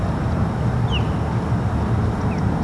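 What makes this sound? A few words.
bird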